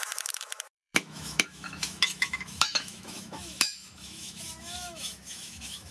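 Rasping on wood for about a second, then, after a brief break, a string of irregular sharp knocks as a small forged axe head is knocked down onto its wooden handle against an anvil.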